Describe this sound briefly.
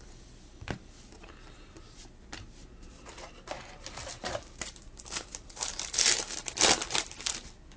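Trading cards being handled and sorted by hand.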